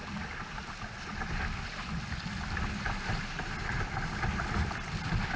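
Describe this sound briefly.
Whitewater rushing and splashing close around a kayak running a rapid, with low buffeting rumble on the microphone.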